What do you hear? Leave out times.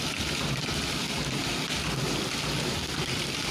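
Steady outdoor background noise: a low, uneven rumble with scattered faint ticks and clicks.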